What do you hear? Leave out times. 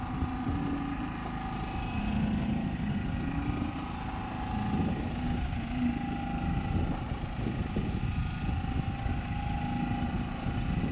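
Small engine aboard a wooden fishing boat running steadily at constant speed: an even drone with a held hum that does not change.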